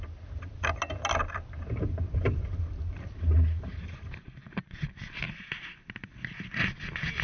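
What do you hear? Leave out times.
Wind rumbling on the microphone and water rushing and splashing along a sailing yacht's hull under way, with irregular louder splashes.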